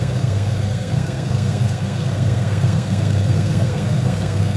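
Spice masala sizzling in oil in a kadai on a gas stove, an even hiss over a steady low hum.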